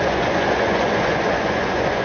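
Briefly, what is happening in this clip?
Steady rain falling onto glass.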